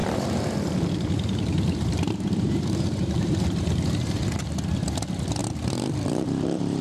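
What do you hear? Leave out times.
A procession of heavy touring motorcycles running past at parade pace, a steady engine drone with individual bikes swelling and fading as they pass.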